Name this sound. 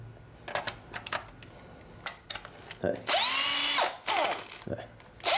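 cordless drill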